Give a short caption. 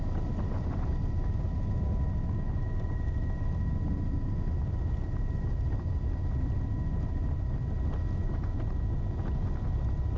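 Helicopter in flight, heard from inside its doors-off cabin: a steady low rotor and engine rumble with a steady high whine on top, and wind rushing in through the open doors.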